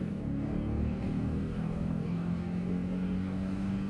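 Toyota Tundra's engine at full throttle on a freshly flashed DAP tune, heard from inside the cab. The revs drop sharply at an automatic upshift right at the start, then climb steadily again as the truck keeps accelerating hard.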